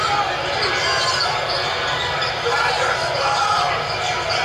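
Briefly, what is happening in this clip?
Basketball game sound played through a TV speaker: a steady arena crowd murmur with a basketball being dribbled on the hardwood court.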